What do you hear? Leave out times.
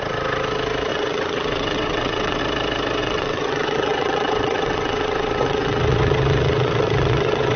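The 2.2-litre CRDi four-cylinder diesel engine of a 2009 Hyundai Santa Fe idling steadily, heard close up under the open hood.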